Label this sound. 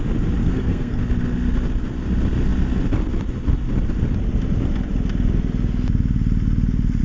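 motorcycle engine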